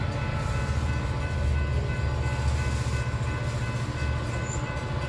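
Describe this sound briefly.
Freight train's hopper and tank cars rolling past, a steady low rumble of wheels on rail. Over it runs a steady high-pitched chord of several tones, held throughout.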